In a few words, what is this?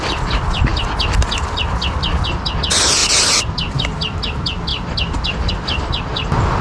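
bird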